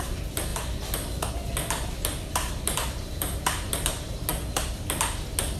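Table tennis rally: the ball clicking sharply off the rubber paddles and the table top in a steady, even rhythm, about three hits a second, as two players trade forehands.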